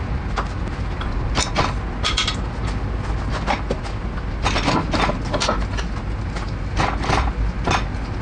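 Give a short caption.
Scattered metallic clinks and knocks as a ZF 6HP26 automatic transmission is worked loose from the engine and lowered on a transmission jack, over a steady low hum. The knocks are most frequent in the first two thirds and thin out later.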